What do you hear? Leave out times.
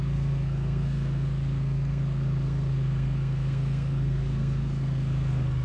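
ATV engine running steadily at low speed on a trail ride.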